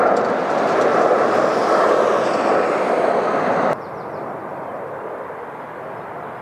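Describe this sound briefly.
Boeing 747-400's four Rolls-Royce RB211 jet engines at climb power as the airliner climbs away after takeoff, a steady rushing noise.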